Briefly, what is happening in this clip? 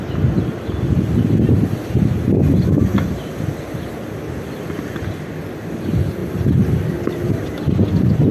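A car passing by.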